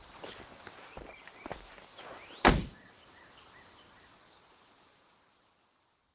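A few soft footsteps and small clicks over quiet outdoor background, then a car door shut with one solid thunk about two and a half seconds in. The background then fades away.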